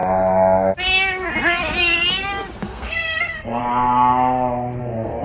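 Domestic cats meowing and yowling for breakfast, a run of long, drawn-out calls, some high and wavering, others low and held.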